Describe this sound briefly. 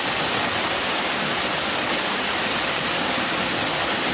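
A small sloping mountain-stream waterfall pouring down a rock chute between boulders: a steady, unbroken rush of falling water, mostly hiss with little deep rumble.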